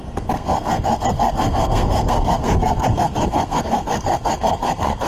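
Hand saw cutting through wood with quick, even back-and-forth strokes, about six a second, starting about half a second in and stopping just before the end.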